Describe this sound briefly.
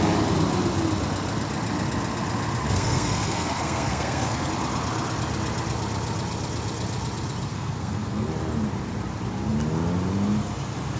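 Road traffic at an intersection: cars pulling away and driving through, their engines rising and falling in pitch over a steady tyre and traffic noise.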